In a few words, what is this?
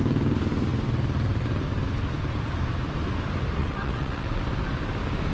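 traffic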